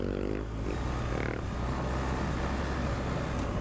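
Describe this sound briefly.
BMW R1250 GS Adventure's boxer-twin engine under way, its pitch rising and falling several times with the throttle.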